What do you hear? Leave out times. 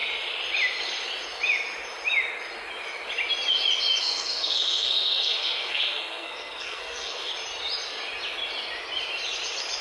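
Small songbirds singing.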